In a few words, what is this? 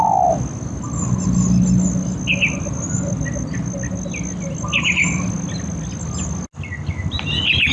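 bird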